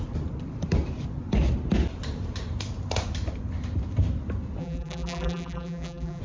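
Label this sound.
spit rod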